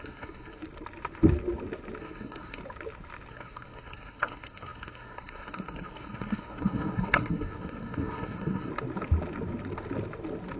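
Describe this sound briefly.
Underwater ambience heard through a GoPro's waterproof housing: a muffled low swash of moving water, with scattered sharp clicks and crackles throughout.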